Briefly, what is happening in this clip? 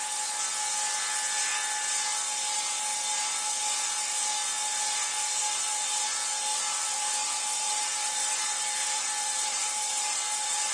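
Table saw fitted with a Tenonizer TC 300 tenon cutter attachment, steadily cutting a tenon into a round wooden part as the cutter's head spins. The cutting noise holds an even level, with a constant hum running under it.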